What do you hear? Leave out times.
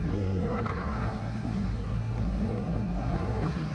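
Several superstock motorcycle engines, among them the onboard Kawasaki ZX10R's inline-four, revving on a race start grid.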